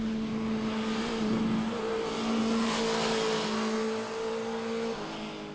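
Sport motorcycle engine going past at a steady throttle, getting louder toward the middle, with its pitch holding level and then dropping a step about four and a half seconds in.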